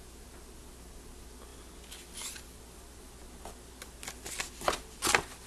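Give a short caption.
Crinkly rustling and light crackling as things are handled close to the microphone.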